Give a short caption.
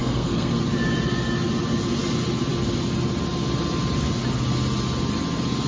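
Hydraulic scrap metal baler running: the steady hum of its hydraulic power unit as a hydraulic cylinder swings the heavy lid closed over the scrap-filled press box.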